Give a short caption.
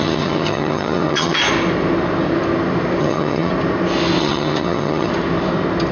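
Wrench working on the strut-to-steering-knuckle bolts of a car's front suspension: faint clicks.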